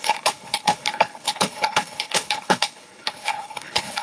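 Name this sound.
paint brayer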